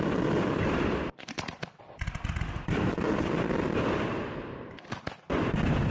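Aerial fireworks shells bursting overhead: a dense run of bangs, with bursts of rapid crackling pops about one and a half seconds in and again around five seconds, fading away near the end.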